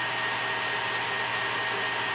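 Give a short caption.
Metal lathe running at a steady speed, its spindle just up to speed, with a steady high whine from the motor and gearing over a low hum.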